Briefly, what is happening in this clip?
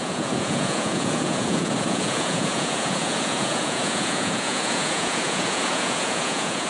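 Ocean surf breaking and washing up the beach in a steady, dense rush.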